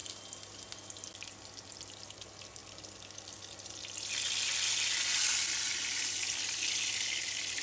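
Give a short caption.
Eggplant slices frying in hot oil in a wok.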